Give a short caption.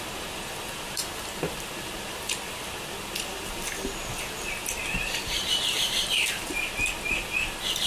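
Eating rice and fish curry by hand from a steel plate: chewing and mouth clicks, with fingers working the rice.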